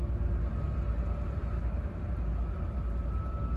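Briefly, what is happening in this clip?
Volvo B7TL double-decker bus heard from inside while under way: its six-cylinder diesel engine drones steadily over road rumble, with a thin whine that climbs slowly in pitch.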